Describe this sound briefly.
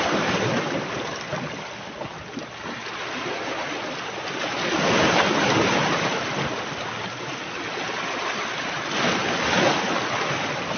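Small sea waves washing against shoreline rocks.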